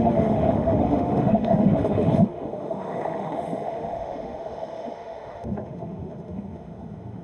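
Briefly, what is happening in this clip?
Underwater wet welding on a steel sheet pile.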